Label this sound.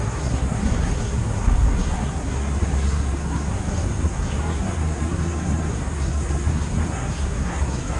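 starling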